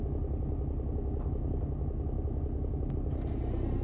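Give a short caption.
Straight-piped Cummins diesel of a Kenworth C500 winch truck, revved up and held under load while the winch pulls the P tank along the bed.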